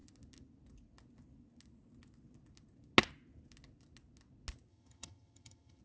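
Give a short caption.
Wood fire with green evergreen boughs crackling in a steel fire ring: irregular sharp pops and ticks throughout.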